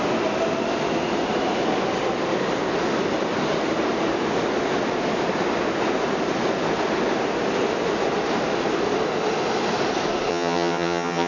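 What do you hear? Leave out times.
R142A New York City subway train pulling out of the station and running away along the platform at a steady loud level.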